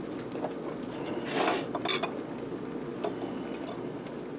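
Table knife and fork scraping and clinking against a ceramic plate while cutting into a chicken breast, with one sharp clink about two seconds in.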